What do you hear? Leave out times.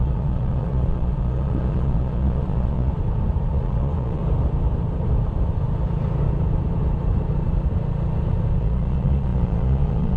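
A 97cc motorbike's small single-cylinder engine running steadily under way.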